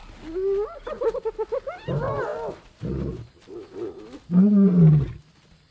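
Spotted hyenas whooping and cackling, with rising calls and rapid giggling pulses, then a male lion roaring in three deep calls over the second half, the middle one loudest. The roar is a lion defending its kill from the scavengers.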